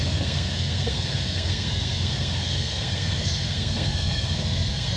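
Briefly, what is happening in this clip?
Steady outdoor background noise: a low rumble under an even high hiss, with a few faint high chirps.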